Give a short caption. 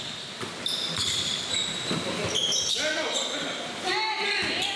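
Basketball game on a hardwood gym floor: the ball bouncing and being dribbled, with short high sneaker squeaks and indistinct players' voices, echoing in a large hall.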